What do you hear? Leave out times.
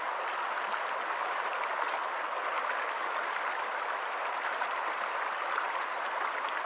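Shallow rocky stream running over stones in small riffles: a steady rush of water with many small splashes.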